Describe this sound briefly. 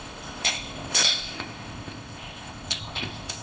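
Wooden chopsticks clinking and tapping against a ceramic plate several times while picking up food.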